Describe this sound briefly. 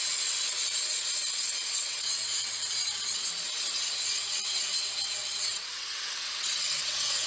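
Angle grinder grinding on the steel disc of a Panther tank road wheel, taking the paint off to find the original bolt holes. It runs steadily, its pitch wavering under load.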